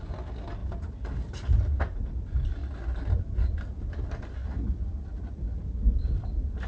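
Scissors snipping through white paper, a run of irregular short cuts.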